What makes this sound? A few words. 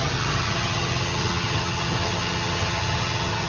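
boat engine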